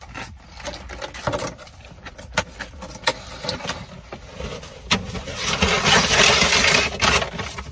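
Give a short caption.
A person eating: chewing, with scattered small clicks and soft rustles of handling food.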